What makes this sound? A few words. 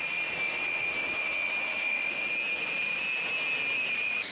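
jet engine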